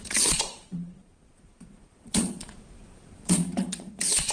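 Spring-loaded desoldering pump (solder sucker) being cocked and fired to draw solder off circuit-board pins: a series of sharp snaps and clicks, some with a short hiss, the loudest about half a second in and again near the end.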